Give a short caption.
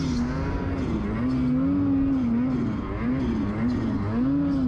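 Ski-Doo snowmobile's turbocharged two-stroke engine being ridden hard through deep powder.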